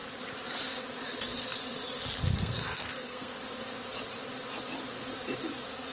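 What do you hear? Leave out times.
A honeybee swarm humming steadily as it flies around and moves into a bait hive.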